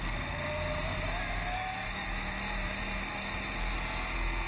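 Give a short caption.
Race car engine at racing speed, heard from inside the cockpit: loud and continuous.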